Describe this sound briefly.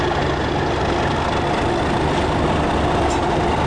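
English Electric Class 37 diesel locomotives working under power, their V12 engines running steadily and growing louder as they come closer.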